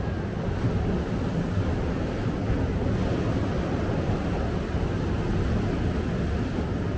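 Sea surf washing steadily onto a sandy beach, with wind on the microphone.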